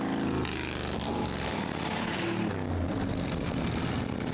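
Motorcycle engine rumbling as it rides slowly past, followed by passing car engines. A short rush of noise comes about half a second in.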